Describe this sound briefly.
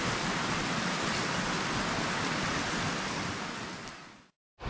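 Steady rush of a flowing forest river.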